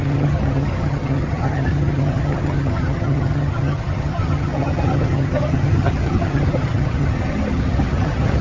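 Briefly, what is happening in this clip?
Low engine rumble.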